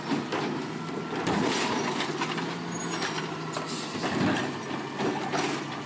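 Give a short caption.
Automated side-loader garbage truck with a natural-gas engine running steadily while its hydraulic arm dumps two recycling carts into the hopper and lowers them back down, with repeated knocks and clatters of the carts and falling recycling.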